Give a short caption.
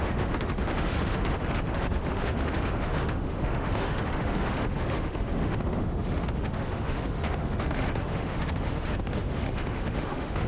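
Wind buffeting a phone microphone held out of a moving passenger train, over the steady rumble of the train running along the track. It is loud and unbroken throughout.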